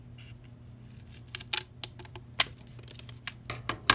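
Steel scissors cutting across a strip of corrugated cardboard: a run of sharp snips and crunches starting about a second in, the loudest two in the middle.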